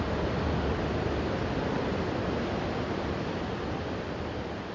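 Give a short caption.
Small waves breaking and washing up a sandy beach: a steady hiss of surf that rises and falls as each wave comes in.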